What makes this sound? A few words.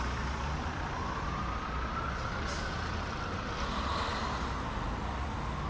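siren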